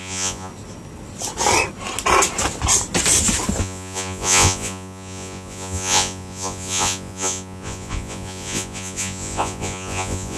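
Two boxer dogs play-wrestling, mouthing at each other: irregular short bursts of breathy dog noises and scuffling, busiest in the first half.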